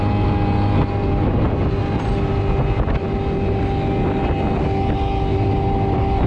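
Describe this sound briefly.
Motorbike engine running while riding on the road.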